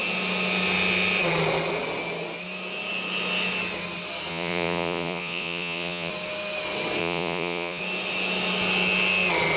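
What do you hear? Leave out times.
Numatic Hetty Quick cordless stick vacuum running with a steady high motor whine and hum.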